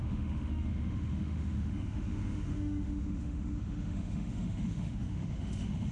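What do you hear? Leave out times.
Freight train of empty container flat wagons rolling past: a steady, loud rumble of wheels on rail.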